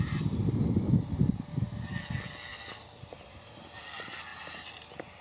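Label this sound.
footsteps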